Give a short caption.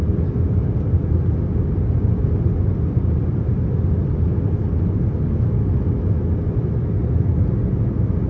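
Airbus A321 cabin noise in flight: a steady low rumble of the engines and rushing air.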